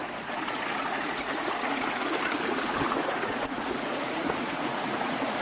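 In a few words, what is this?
stream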